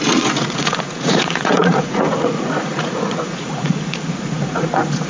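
Scattered crunches and knocks of gear being handled at a hole in lake ice, loudest a little under two seconds in.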